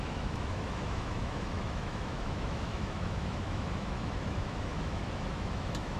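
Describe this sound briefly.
Steady rushing of a fast river, an even, unbroken noise heaviest in the low range, with a few faint clicks over it.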